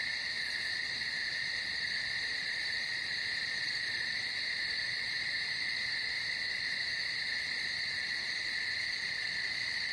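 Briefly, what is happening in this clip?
Steady, unbroken night chorus of calling animals: a constant high drone at two pitches that never pauses.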